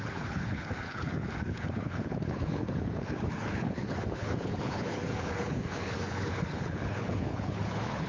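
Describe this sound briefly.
Steady wind rushing over the microphone of a moving bicycle, mixed with road traffic passing alongside.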